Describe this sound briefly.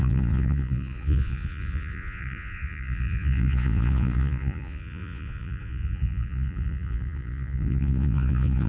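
Scuba diver breathing through a regulator, heard underwater.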